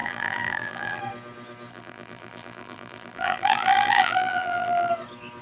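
A rooster crowing twice: a falling call at the start, then a longer crow about three and a half seconds in that ends on a long held, slowly falling note, over a faint steady hum.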